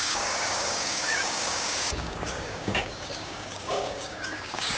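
Water pouring from a watering can, a soft, faint hiss that stops about two seconds in and starts again near the end.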